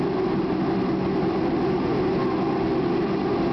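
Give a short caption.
Boeing 737-400 cabin noise as the airliner taxis on the runway after landing: its CFM56 jet engines and rolling noise make a loud, steady hum with no change in pitch or level.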